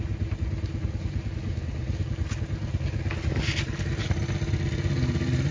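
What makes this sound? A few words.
motorcycle engine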